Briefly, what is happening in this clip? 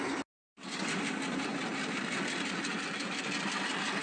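Home-built roller pellet mill running steadily under its belt-driven motor while pressing out pellets.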